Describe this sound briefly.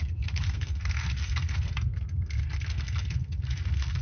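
Passenger train running, heard from inside the carriage as a steady low rumble.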